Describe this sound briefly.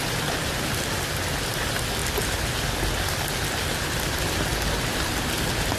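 Steady rain falling through a tree canopy onto leaves, wet ground and a puddle, with single drops ticking sharply here and there.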